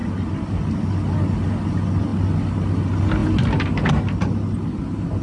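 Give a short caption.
JCB backhoe loader's diesel engine running steadily under load as the backhoe arm digs.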